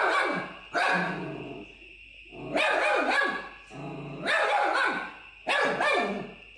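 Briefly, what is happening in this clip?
Fox terrier puppy barking in short, sharp bursts, about seven of them.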